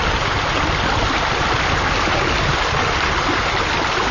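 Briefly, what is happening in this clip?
Steady rush of running, splashing water, like pool bubblers or a fountain.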